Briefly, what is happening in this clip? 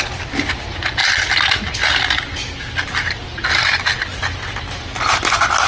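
Small metal crimp-on wire connectors and their plastic and card packaging handled in the hands, making scattered light clicks and rustles over a low steady hum.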